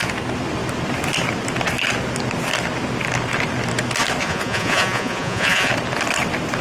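Plastic clicks and clacks of a 3x3 Rubik's cube's layers being turned by hand: a run of short, irregular clicks, the sharpest about halfway through.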